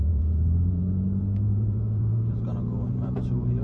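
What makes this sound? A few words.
car engine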